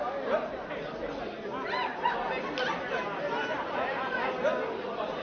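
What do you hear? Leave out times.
A crowd of spectators chattering in a large hall, a steady babble of many overlapping voices with no single voice standing out.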